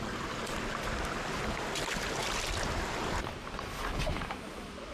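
Steady rush of a rocky freshwater creek, with a few light knocks and one heavier thump about four seconds in.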